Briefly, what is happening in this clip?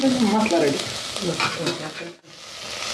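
A hand mixing chopped raw onions and sliced starfruit in a metal pressure cooker, a moist squishing and rustling.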